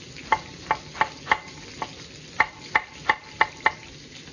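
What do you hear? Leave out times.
Chef's knife slicing garlic cloves on a wooden cutting board.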